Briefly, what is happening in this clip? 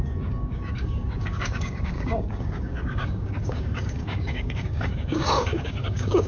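A puppy panting in quick, soft breaths over a steady low rumble.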